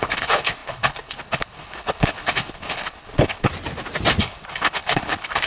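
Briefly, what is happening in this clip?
Scissors snipping the loose tails off plastic zip ties.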